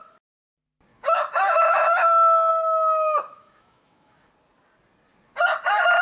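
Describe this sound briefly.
Rooster crowing again and again.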